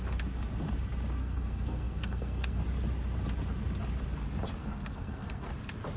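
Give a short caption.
Toyota 4Runner driving slowly on a gravel road, heard from inside the cabin: a steady low engine and road drone with frequent sharp clicks and ticks of gravel and small stones under the tyres.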